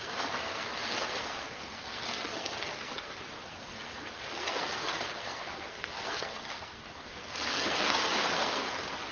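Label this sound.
waves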